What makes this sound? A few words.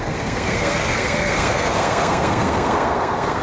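wind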